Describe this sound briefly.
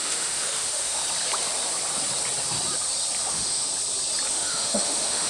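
Seawater lapping and trickling against a rocky shoreline: a steady wash with a few faint ticks.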